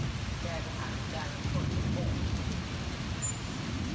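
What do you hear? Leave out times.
Heavy rain falling steadily onto flooded pavement.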